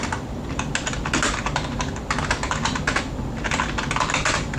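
Typing on a computer keyboard: runs of quick keystrokes broken by short pauses.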